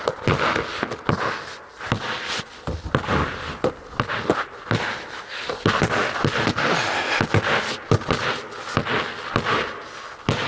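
Basketballs being dribbled and bouncing on a concrete floor: a string of irregular sharp thuds, several a second at times, each ringing briefly in a large, bare metal-walled barn.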